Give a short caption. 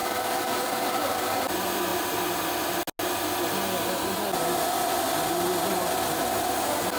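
JGZXF4-CNC-4000 aluminium-profile CNC drilling and milling machine with a 9 kW spindle running: a steady whirr with a few held tones.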